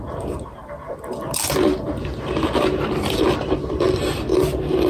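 Person biting and chewing Doritos tortilla chips: one loud crunching bite about one and a half seconds in, then chewing crunches about twice a second.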